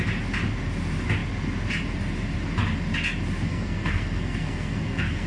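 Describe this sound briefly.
Hotpoint Aquarius TCL770G condenser tumble dryer running its cool-tumble stage: the drum turns with a steady low hum and rumble, and irregular light clicks come through it.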